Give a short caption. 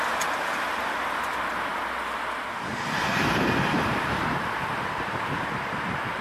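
Boeing 777-300ER's GE90 turbofans at taxi power as the airliner turns onto the runway: a steady distant jet rush.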